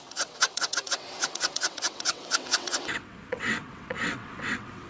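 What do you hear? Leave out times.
An electric motor drives a spinning abrasive wheel, which grinds steadily against a taped workpiece with a constant hum.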